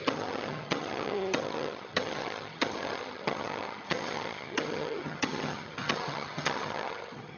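Sledgehammer striking the sheet-metal pinch weld inside a truck's front wheel well, flattening the seam for tire clearance. About a dozen sharp metallic blows come at a steady pace of roughly one and a half a second, coming a little quicker near the end.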